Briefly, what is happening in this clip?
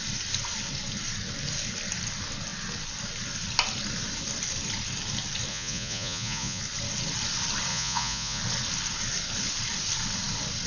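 Garlic paste sizzling in hot oil in an aluminium pot, a steady hiss, as a wooden spoon stirs it, with a few light knocks of the spoon against the pot.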